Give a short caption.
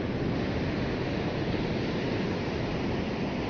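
Ocean surf washing against the shore, with wind blowing across the microphone: a loud, steady rush of noise that swells a little now and then.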